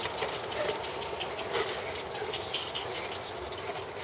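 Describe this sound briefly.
Roundhouse Silver Lady 16mm-scale live-steam locomotive running with its train: a steady steam hiss with many small irregular clicks and ticks, fading gradually as it draws away.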